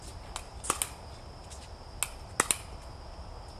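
Pickleball rally: sharp pops of paddles striking the plastic ball, roughly one a second, some in quick pairs, the loudest right at the start, over a steady low background noise.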